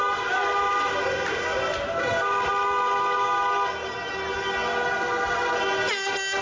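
Several car horns blaring at once in long held, overlapping notes: the celebratory honking of a car parade. Near the end one horn glides in pitch and then flutters.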